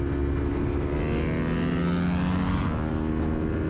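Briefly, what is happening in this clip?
Yamaha YZ dirt bike's single-cylinder engine running at road speed, heard up close from the rider's helmet over a steady rush of noise.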